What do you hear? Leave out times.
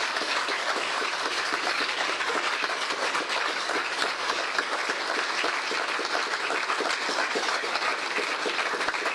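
Audience applauding.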